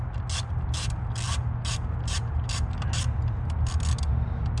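Hand ratchet wrench clicking in short bursts, two or three a second, as it is worked back and forth, over a steady low hum.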